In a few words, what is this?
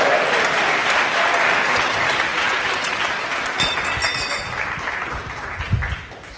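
breaking glass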